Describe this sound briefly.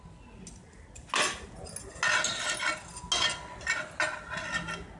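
Metal tongs clinking and scraping against a frying pan as fried fish pieces are picked up.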